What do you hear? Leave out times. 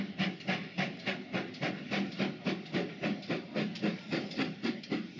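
Steam locomotive working past.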